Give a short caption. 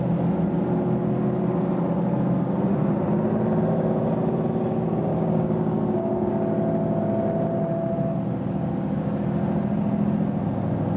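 Detroit Diesel engines of a crew boat running steadily at low power while it holds against the platform.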